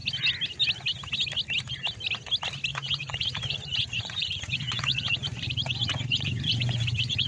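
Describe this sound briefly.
A flock of domestic chicken chicks peeping continuously, many short high cheeps overlapping in a dense chorus.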